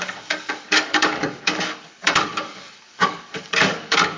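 A loose piece of sheet steel rattling and knocking against the inside of a pickup's sheet-metal fender as it is hauled up on a wire. It comes as irregular clusters of sharp metallic clicks and knocks with some scraping between them.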